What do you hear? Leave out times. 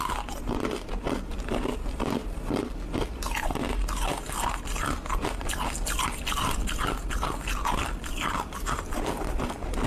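Hard ice chunks being bitten and chewed.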